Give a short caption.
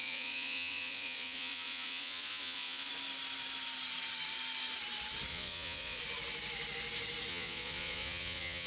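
Hand-held angle grinder running steadily against a steel vehicle chassis frame, grinding off rust and corrosion.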